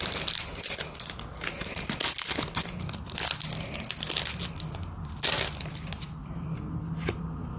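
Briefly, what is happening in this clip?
Foil booster-pack wrapper of a trading card game being torn open and crumpled.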